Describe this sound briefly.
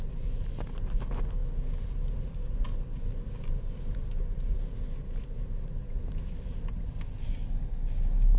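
Car driving at low speed, heard from inside the cabin.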